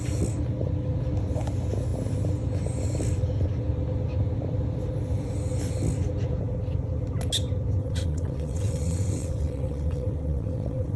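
Week-old French bulldog puppies nursing: small wet suckling and smacking clicks, with soft breathy hisses every couple of seconds, over a steady low hum.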